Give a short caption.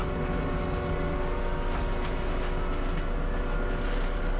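Heavy diesel land-clearing machine running steadily under load. Several steady whining tones sit over the engine rumble.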